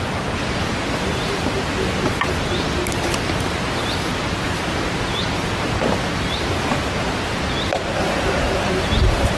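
Hand digging and scraping in dry dirt outdoors, with a faint short chirp repeating every half second or so. A click about two and a half seconds in, and a much louder sharp click about eight seconds in, with low knocks and rumbling near the end.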